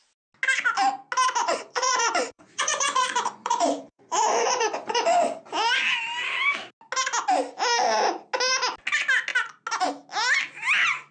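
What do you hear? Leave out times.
A baby laughing in repeated high-pitched fits of short bursts, with brief pauses between them.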